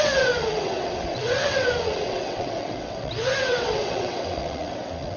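Electric balloon pump running steadily, blowing air to inflate a balloon. A whooping tone rises sharply then slides down about every two seconds over the steady rush of air.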